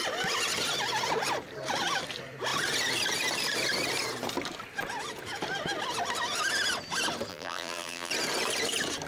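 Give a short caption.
A 1/10-scale electric RC crawler truck's motor and drivetrain whining under load as it climbs over rocks. The high squealing whine wavers up and down in pitch, with several brief breaks.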